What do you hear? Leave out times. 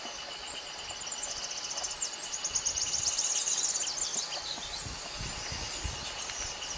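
Rainforest insects trilling and buzzing steadily.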